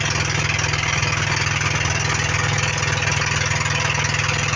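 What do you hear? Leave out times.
Pumpboat engine running steadily, a loud continuous drone that holds the same speed throughout.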